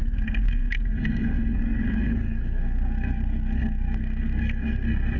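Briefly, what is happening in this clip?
Yamaha G9 gas golf cart with a big-block engine conversion running steadily under way at cruising speed, a loud, even engine drone with deep rumble.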